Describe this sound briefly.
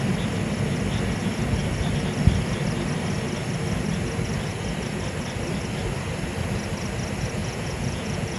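Night-time outdoor ambience: a steady low rumble of distant road traffic under the fast, continuous chirping of insects such as crickets.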